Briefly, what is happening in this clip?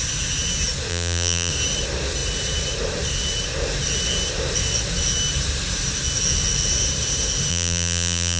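High-speed air-turbine dental handpiece with a bur and water spray, a steady high-pitched whine over hiss as it cuts a crown preparation on a plastic typodont tooth.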